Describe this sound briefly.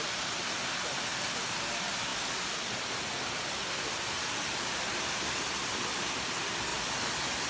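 Steady rushing of a small waterfall and stream pouring over rocks into a pool.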